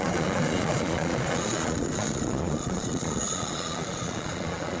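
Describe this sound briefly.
SEPTA Comet I passenger coaches of an electric push-pull train rolling past close by, their wheels clicking over the rail joints.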